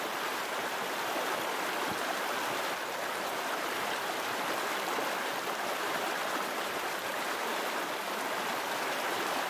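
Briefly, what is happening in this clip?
A stream running: a steady, even rush of water with no breaks or separate splashes.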